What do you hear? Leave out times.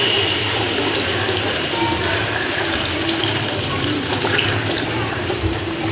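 Water being poured into a pan of chicken and potato curry, a steady splashing into the gravy.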